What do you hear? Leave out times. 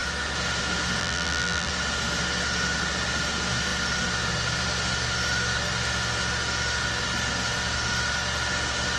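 Steady background hum and hiss with a few constant thin whining tones, unchanging throughout, typical of room or equipment noise picked up by a desk microphone.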